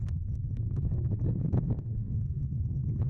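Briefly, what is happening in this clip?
Loud, steady low rumble of water against a submerged camera, heard muffled underwater, with scattered faint clicks.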